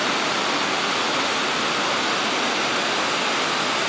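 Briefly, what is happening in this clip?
Water pouring over the spillway crest of a concrete gravity dam during a release and falling into the pool below: a loud, steady rush.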